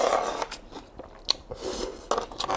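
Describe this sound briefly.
Close-miked eating sounds: slurping and chewing spicy instant noodles.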